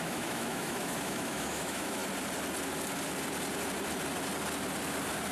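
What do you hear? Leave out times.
Home-built Vietnamese rice combine harvester on crawler tracks running under load while harvesting: a loud, steady drone of engine and threshing machinery with no pauses.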